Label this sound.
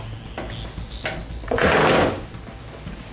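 drill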